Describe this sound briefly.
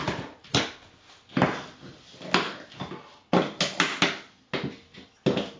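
Red plastic tile-leveling clips and wedges being cranked down with a leveling tool.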